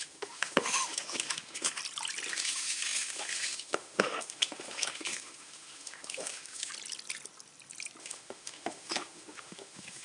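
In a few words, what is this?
bathwater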